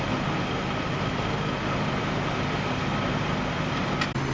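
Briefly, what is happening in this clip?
Fire engine's diesel engine running steadily close by, a loud constant drone.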